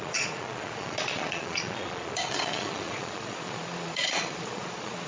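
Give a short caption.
Clinks and knocks of marinated chicken and a plate against an aluminium TTK Prestige Popular pressure cooker.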